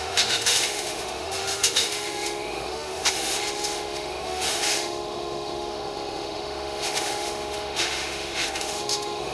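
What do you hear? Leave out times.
Stihl brush cutter engine running at high revs.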